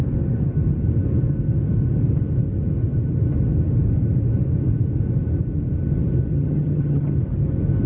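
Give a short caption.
Boeing 737 jet engines and airflow heard inside the cabin while climbing after take-off: a steady low rumble with a few faint steady whining tones over it.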